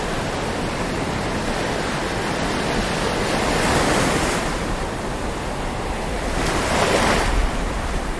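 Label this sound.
ocean waves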